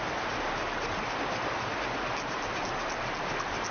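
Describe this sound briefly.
Jigsaw blade fitted in a Leatherman Surge multitool sawing a thin tree branch by hand.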